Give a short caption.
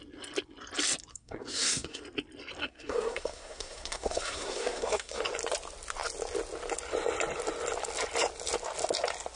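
Close-miked slurping and chewing of Indomie goreng instant fried noodles.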